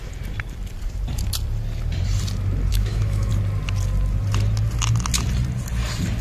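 A person biting into and chewing a piece of chicken from a masala curry held in the fingers, with scattered small clicks of mouth and food over a faint low rumble.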